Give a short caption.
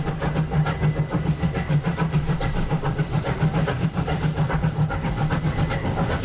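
Steam locomotive 58 311, a Prussian G 12 2-10-0, working hard with a train.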